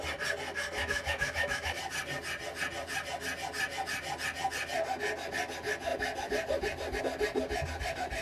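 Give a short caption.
Hand rasp and file scraping across cherry wood to shape a curved cutout.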